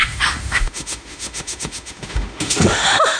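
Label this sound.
laughter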